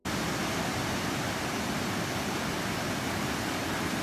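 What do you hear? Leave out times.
Whitewater rapids of a Himalayan mountain river rushing over rocks.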